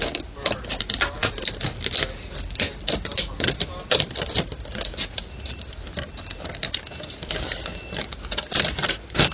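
Scissors snipping through a thin clear plastic plate, with many irregular sharp clicks and crackles as the plastic is cut and turned in the hands.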